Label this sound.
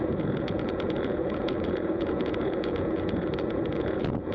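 wind noise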